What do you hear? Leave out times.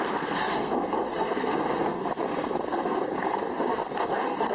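Steady rush of wind buffeting the microphone, mixed with the rough scrape of sliding fast over snow on a downhill run.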